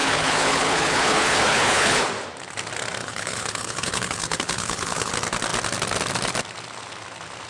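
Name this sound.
drag racing car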